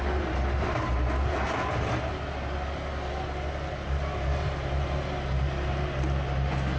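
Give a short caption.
Heavy diesel machinery running steadily: a concrete mixer truck and a skid-steer loader at work, with a few metallic clanks.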